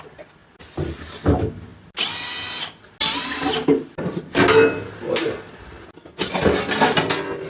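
Cordless drill-driver backing out the screws of a microwave oven's outer cover, whirring in about five short bursts. A few sharp knocks come as the sheet-metal cover is handled.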